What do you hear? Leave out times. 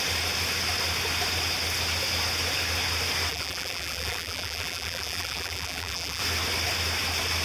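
Waterfall running down a rock cliff into a plunge pool: a steady, even rush of falling water that does not change.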